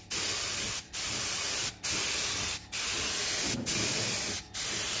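Air-powered gravity-feed paint spray gun hissing as it sprays paint. The hiss breaks off briefly about once a second as the trigger is released between passes.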